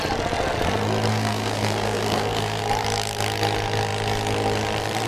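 A six-cylinder stock demolition derby car's engine running hard, settling about half a second in to a steady, held pitch as the car pushes against another with its wheels spinning.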